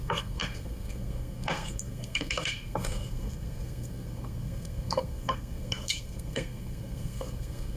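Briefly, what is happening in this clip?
A person eating rice and chicken kare-kare close to the microphone: chewing, with short clicks and taps of a plastic fork and spoon.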